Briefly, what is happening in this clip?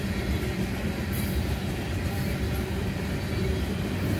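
Long coal train of steel hopper cars rolling past at close range, with a steady heavy rumble and rattle of wheels on the rails.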